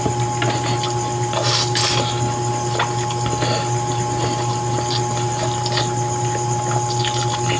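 Close-up eating sounds of noodles and fried dried fish: soft wet chewing and lip smacks with scattered small clicks, and a brief louder slurp of noodles about one and a half seconds in. A steady hum runs underneath.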